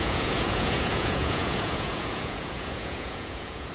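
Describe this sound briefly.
Sea waves breaking and washing over a rocky shore.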